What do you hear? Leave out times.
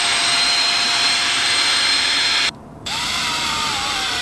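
Power drill running in three long bursts, starting and stopping on the trigger.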